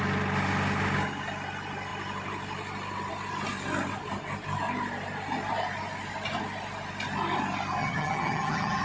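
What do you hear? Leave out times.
JCB backhoe loader's diesel engine running under load, rising and falling in level as the machine drives and pushes soil with its front bucket.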